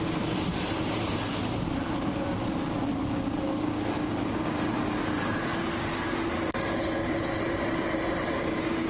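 Steady drone of a car driving fast on a wet road, heard from inside the cabin: engine and tyre noise with a constant low hum.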